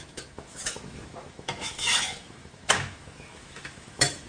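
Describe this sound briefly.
A small metal spoon scraping and tapping against a puran poli and a hot iron tawa as ghee is spread over the bread.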